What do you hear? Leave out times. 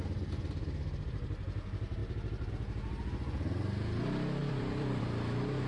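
Side-by-side buggy engine heard from the driver's seat while driving through a sandy pit.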